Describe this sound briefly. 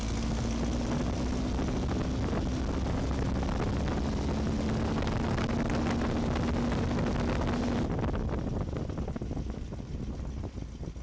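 VW-based off-road buggy's engine pulling under throttle.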